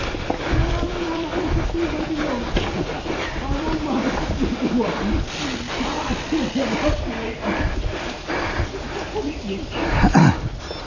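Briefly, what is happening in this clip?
Gravel bike rolling along a rough dirt trail: a wavering hum that rises and falls, with frequent knocks and rattles from the bumps.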